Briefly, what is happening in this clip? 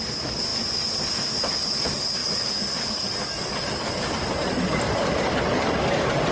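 Narrow-gauge train wheels squealing on a curve in a long, steady, high-pitched squeal.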